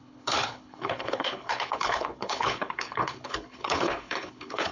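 Clear plastic blister packaging crinkling and crackling in a quick, irregular run of sharp crackles as a toy walkie-talkie is pulled out of it by hand.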